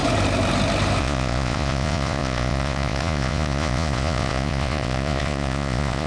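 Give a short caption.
Mahindra Yuvo 575 4WD tractor's four-cylinder diesel engine running steadily under load while pulling a rotary tiller through wet paddy mud.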